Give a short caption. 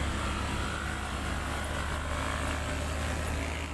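Engine and road noise of a delivery truck heard from inside its cab while driving, a steady low rumble.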